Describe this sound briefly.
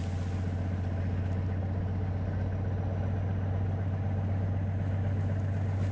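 Railway snow plow train ploughing through deep snow: a steady low engine drone under the rushing hiss of snow being forced aside.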